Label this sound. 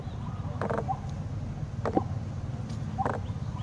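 animal call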